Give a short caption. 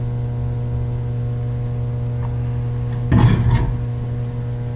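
A steady electrical hum with a few light clicks.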